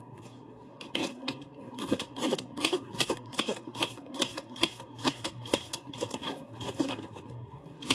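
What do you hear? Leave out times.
Chef's knife cutting ginger slices into strips on a plastic cutting board.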